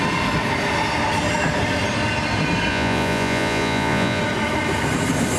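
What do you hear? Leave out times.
Container freight train wagons rolling past at steady speed: a loud, continuous rumble and rattle of wheels on rail, with steady high ringing tones over it.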